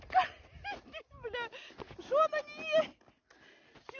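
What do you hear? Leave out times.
People talking: voices speaking in short, high-pitched bursts throughout, with no other clear sound.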